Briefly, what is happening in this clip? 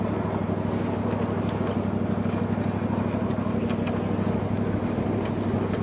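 Miniature train's engine running steadily, with scattered sharp clicks over the drone.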